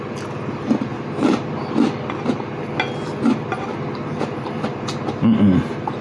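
A wooden spoon clinking and scraping against a speckled enamel pan while food is scooped up: about six separate taps, the loudest near the end.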